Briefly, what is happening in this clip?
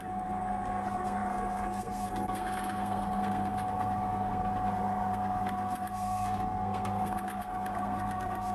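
Drill press running steadily.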